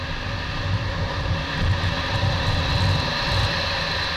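Trail motorcycle under way at speed, its engine running steadily under load, with wind rumble on the microphone that swells in the middle.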